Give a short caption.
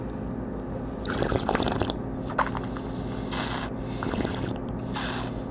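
A mouthful of red wine being tasted.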